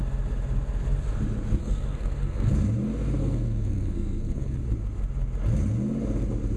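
Supercharged 4.6-litre DOHC V8 of a 2003 Ford Mustang SVT Cobra idling, blipped twice: a quick rev about two and a half seconds in and another about five and a half seconds in, each rising and then falling back to idle.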